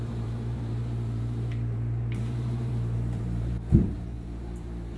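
Powder-coating booth equipment running steadily as white powder is sprayed from a Nordson Encore gun: a low hum under an even air hiss. There is one brief low thump about three and a half seconds in.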